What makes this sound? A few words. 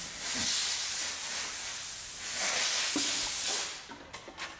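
air spray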